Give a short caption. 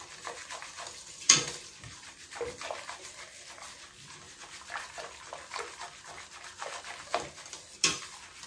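Wire whisk stirring a milk and cornflour custard mixture in a stainless steel pot as it heats to thicken, a run of soft repeated scraping strokes with a few sharper knocks of the whisk against the pot.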